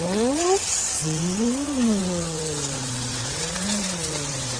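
A person humming a long, wavering "mmm": a short upward glide, then a held hum that rises and falls in pitch twice, over faint sizzling from the grill.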